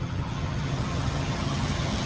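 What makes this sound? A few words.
street traffic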